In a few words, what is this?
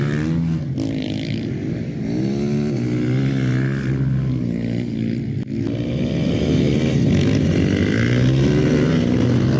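motorcycle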